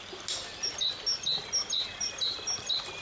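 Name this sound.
bird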